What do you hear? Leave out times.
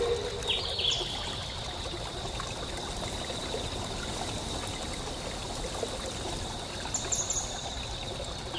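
Water trickling steadily, like a small stream, under a steady high tone. A few brief high bird-like chirps come and go.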